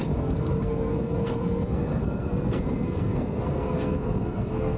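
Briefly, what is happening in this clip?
Motorcycle running at road speed under heavy wind and road noise, its engine note climbing slowly and steadily.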